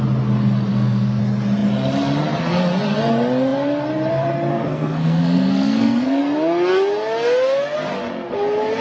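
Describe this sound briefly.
Lamborghini V12 supercar engines.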